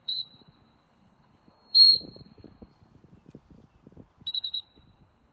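Dog-training whistle blown three times: a short blast, a louder longer blast, then a quick triple toot. These are the standard single-blast stop and multi-toot come-in signals to a retriever working in the water. A lower scuffling noise follows the loudest blast.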